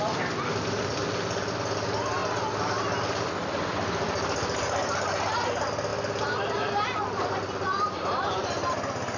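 A small engine running steadily with a fast, even beat, with people's voices in the background.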